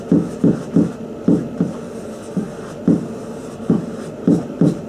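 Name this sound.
paintbrush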